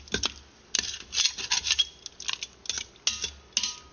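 Metal tongs scraping and knocking across the bottom of a stainless steel Instant Pot inner pot, through the liquid, in repeated irregular strokes with brief metallic ringing. This is deglazing: working the stuck-on browned bits loose so the cooker won't give its burn warning.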